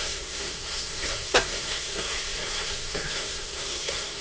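Food sizzling in a frying pan while a wooden spatula stirs it, scraping and knocking against the pan, with one sharper knock about one and a half seconds in.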